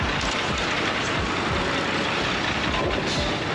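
Bus engine running with road and street-traffic noise, a steady rumble.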